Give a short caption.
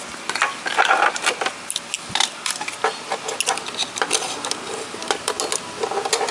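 Irregular clicks, taps and plastic rattles as a handheld wireless microphone is handled and a battery is fitted into its plastic battery holder.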